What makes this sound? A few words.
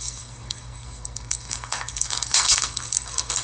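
packaging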